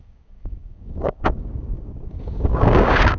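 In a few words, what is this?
wind noise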